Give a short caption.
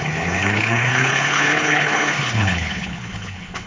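Engine of a tube-frame off-road buggy revving in repeated rising and falling swells as it crawls over a rough dirt trail.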